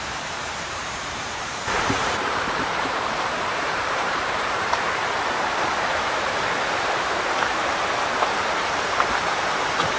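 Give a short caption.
Shallow rocky creek running over stones, a steady rush of water with faint splashing ticks.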